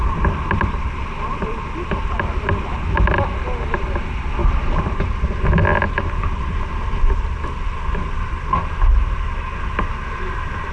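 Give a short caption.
Motorcycle riding, heard from an onboard camera.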